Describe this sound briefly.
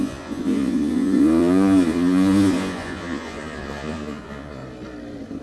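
Enduro motorcycle engine revving up and easing off again and again as the bike is ridden along a bumpy dirt trail, with the pitch swinging up and down through each surge.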